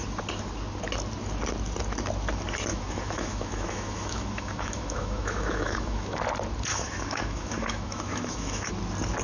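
Close-miked chewing of a soft burger: irregular wet mouth clicks and smacks. A sip from a cup comes about five and a half seconds in.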